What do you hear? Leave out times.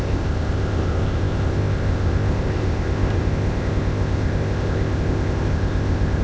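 Cockpit noise of a Robin DR400 light aircraft in flight: the single piston engine and propeller running steadily with a low, even drone, heard inside the cabin.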